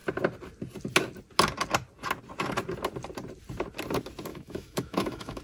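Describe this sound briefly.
Irregular light clicks and taps, with a few louder knocks, from a screwdriver and a loosening screw working against the plastic glove box as the last glove box screw is backed out.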